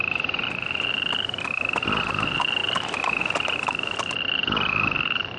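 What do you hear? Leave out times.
Frogs trilling as night ambience.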